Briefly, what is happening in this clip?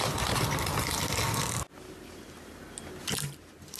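Hands squeezing and pressing slime: scattered sticky clicks and pops.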